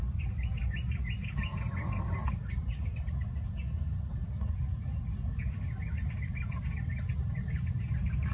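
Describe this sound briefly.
Steady high-pitched drone of crickets, with several bursts of rapid bird chirping.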